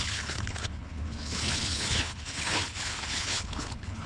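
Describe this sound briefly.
Plastic and litter being crinkled, scraped and pulled up from a car's floor: irregular rustling, crackling bursts over a low steady hum.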